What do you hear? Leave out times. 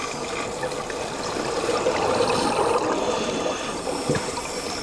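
Underwater bubbling and gurgling from scuba divers' breathing gear.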